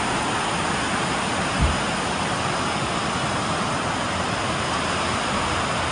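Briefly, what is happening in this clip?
Waterfall rushing: a steady rush of falling water.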